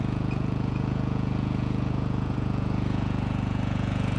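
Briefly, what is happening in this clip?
Small engine aboard a bowfishing boat running at a steady drone.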